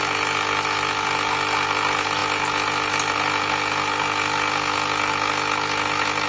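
Nescafé Dolce Gusto Mini Me capsule coffee machine's vibratory water pump running with a steady, even hum, pushing cold water through the machine on a first-use rinse cycle.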